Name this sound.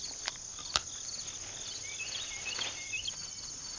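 rustling leaves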